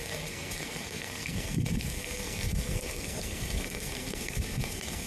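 Rain falling: a steady hiss with scattered drops ticking, and a few heavier drops landing with low thuds.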